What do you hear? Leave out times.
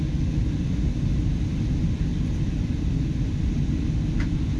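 Steady low rumble inside a Boeing 747-8's cabin on final approach: the GEnx engines and the airflow over the fuselage heard from a window seat over the wing. The sound is even throughout, with no change in pitch or level.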